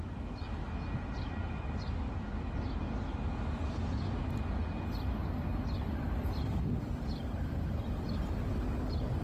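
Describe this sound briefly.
Two DFB-class diesel-electric freight locomotives approaching from a distance: a low engine rumble that grows steadily louder.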